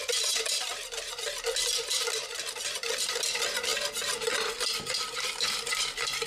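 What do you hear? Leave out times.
A wire balloon whisk beating an egg with sugar in a stainless steel bowl, its wires clattering and scraping quickly against the metal sides, over a steady ring from the bowl.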